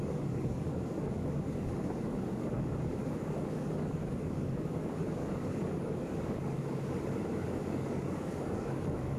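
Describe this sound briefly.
Running noise of a moving diesel passenger train heard from an open window: a steady engine drone over rumble and rushing air.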